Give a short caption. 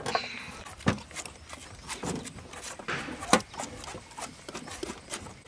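Irregular short knocks, clicks and scrapes of hand work with coconut on a metal tray: peelers shaving young coconut flesh and pieces dropping and being handled on the tray.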